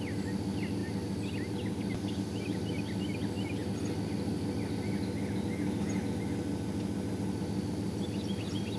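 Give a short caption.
An engine idling steadily, a low even hum, with birds chirping now and then and a faint steady high insect tone.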